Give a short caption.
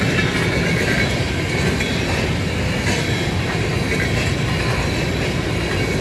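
Empty covered hopper cars of a BNSF grain train rolling past: a steady, unbroken rumble of steel wheels on rail, with faint high, steady ringing tones above it.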